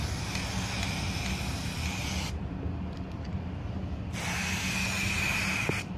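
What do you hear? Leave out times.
Aerosol can of black spray paint hissing in three bursts with short pauses between.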